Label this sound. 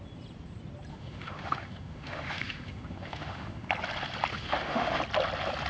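wading footsteps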